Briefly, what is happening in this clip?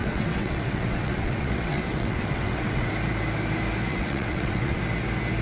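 Diesel engines of grab lorries running steadily to drive their hydraulic loader cranes while the grab buckets work, with a steady high whine over the engine hum, whose pitch shifts a few times.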